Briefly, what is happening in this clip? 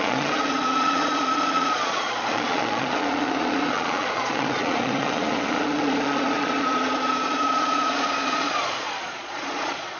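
Tatra 813 8x8 truck's diesel engine working under load on a steep dirt climb.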